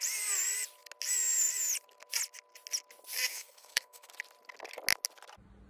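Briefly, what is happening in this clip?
Electric drill boring into a clamped flat steel bar, switched on and off in repeated short bursts with a high, wavering whine. Before and after the drilling, a few sharp knocks of tools and metal set down on a wooden workbench.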